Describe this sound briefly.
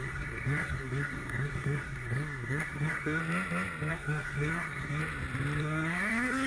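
Snowmobile engine running under load through deep powder, the revs rising and falling over and over with the throttle.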